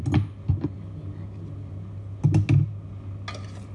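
Kitchenware being handled: a steel pot of mashed potato is moved over a glass baking dish. There are a couple of light clicks within the first second and a short cluster of knocks about two and a half seconds in, over a steady low hum.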